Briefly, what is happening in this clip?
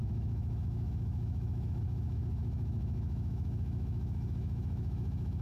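Volkswagen Fusca (Beetle)'s air-cooled flat-four engine running while the car is driven, heard from inside the cabin.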